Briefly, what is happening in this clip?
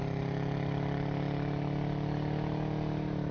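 Engine of a small tracked snowcat running steadily as it drives through deep snow.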